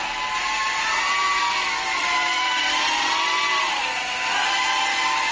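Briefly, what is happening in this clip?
Micro quadcopter's four 8 mm coreless motors and props whining in flight, several close pitches drifting up and down together as the throttle changes.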